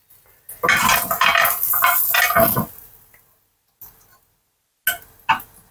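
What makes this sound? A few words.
spoon and pan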